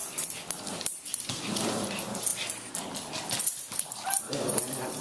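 Two dogs, a Boston terrier and a brindle dog, playing rough over a plush toy: dog play noises in bouts, mixed with scattered sharp clicks and scuffles on the wood floor.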